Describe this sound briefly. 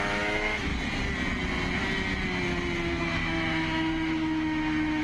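Kawasaki ZX-10RR's inline-four engine at racing speed, heard from on board: the revs sink and rise as the bike brakes and accelerates through corners.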